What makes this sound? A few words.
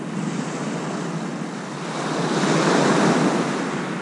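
surf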